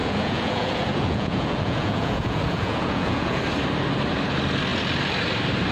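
Steady roadside traffic noise, a continuous rumble and hiss with no distinct strikes.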